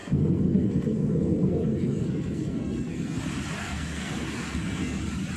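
Thunder from a close lightning strike: a loud low rumble starts suddenly about a quarter second in and slowly fades, over steady rain.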